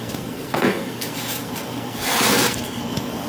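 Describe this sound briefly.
Crawfish tipped from a foam tray into a stockpot of boiling water.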